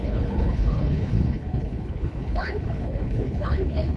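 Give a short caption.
Busy city street ambience: a steady low rumble of passing traffic under the chatter of a crowd of passers-by.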